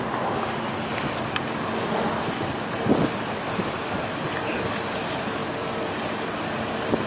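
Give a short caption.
Steady wind buffeting the microphone over river water, with the low, steady hum of a small workboat's engine running as it holds against the mooring pontoon. A few brief knocks.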